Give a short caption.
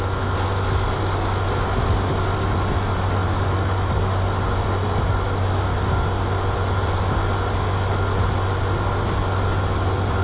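Car driving along a highway.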